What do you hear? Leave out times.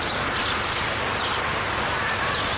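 Steady outdoor background noise with faint, scattered short bird chirps.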